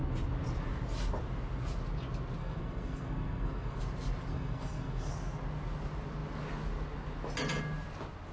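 Elevator car travelling with a steady low hum and rumble. About seven and a half seconds in, a sharp clack with a brief high tone comes as the car arrives and the doors open, and the hum falls away.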